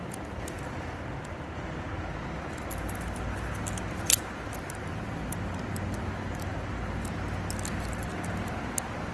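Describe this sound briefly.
Sharp metallic clicks from a butterfly knife's skeletonized steel handles and latch as it is handled and flipped open and shut.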